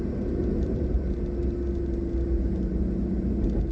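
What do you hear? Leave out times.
Car driving steadily along a paved road: a constant low rumble of engine and road noise, with an engine hum that wavers a little in pitch.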